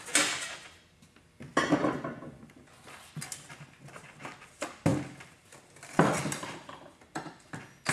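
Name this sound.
cordless drill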